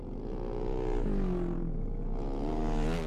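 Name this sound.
motorcycle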